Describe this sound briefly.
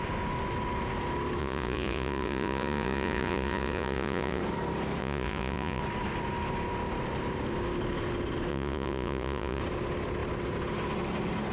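Go-kart engine running hard at high revs while lapping.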